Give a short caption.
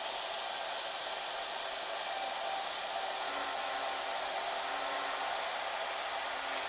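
Shaper Origin handheld CNC router running as it cuts, a steady whooshing hiss.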